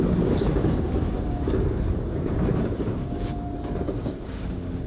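City bus rolling over cobblestones, heard from inside the cab: a dense rumble and rattling clatter of the tyres and bus body on the stone setts, with a few faint high squeaks, growing quieter toward the end.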